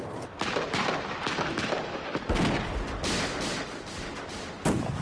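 Battle gunfire: a run of irregular shots in quick succession, a few of them heavier, as on a war-footage soundtrack.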